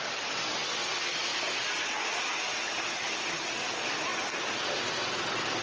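Bánh khọt batter frying in oil in round-welled griddle pans, giving a steady sizzle.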